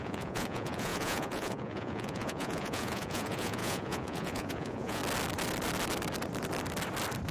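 Strong gusting wind buffeting the microphone, loud and continuous, with rough surf breaking on a rocky shore beneath it.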